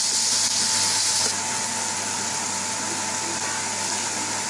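Sliced onions sizzling in hot vegetable oil in a frying pan, the loud hiss cutting off suddenly about one and a half seconds in. A steady hum with a thin whine carries on underneath throughout.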